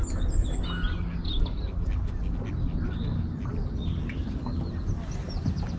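Birds calling over open water: ducks quacking and a scatter of short, high chirps, over a steady low rumble.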